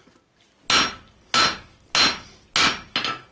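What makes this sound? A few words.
hammer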